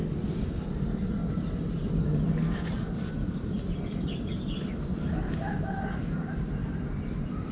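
Rural field ambience: a steady high drone of insects over a low rumble, with a few faint distant bird calls in the middle. No shot is fired.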